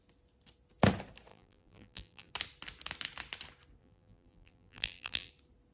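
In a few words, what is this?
mallet on padlock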